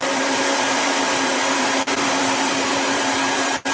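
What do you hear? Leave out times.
Vacuum motor of a coffee bean cooler running steadily with a whine, drawing air down through a sieve of freshly roasted coffee beans to cool them.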